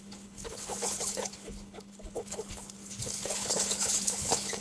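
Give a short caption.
Newborn French Angora rabbit kits squeaking and stirring in a nest of straw and fur.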